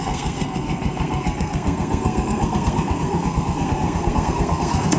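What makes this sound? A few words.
engine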